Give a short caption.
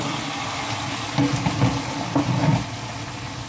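Sliced bell peppers and onion sizzling in a frying pan as a wooden spatula stirs them.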